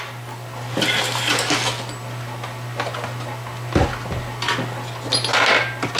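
Small metallic clicks and light rattles as a MIG gun's contact tip is unscrewed and handled, in several short clusters with a duller knock a little past halfway, over a steady low hum.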